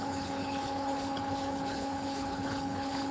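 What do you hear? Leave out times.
Coffee roasting machine running: a steady motor hum with a few fixed tones over an even rushing noise.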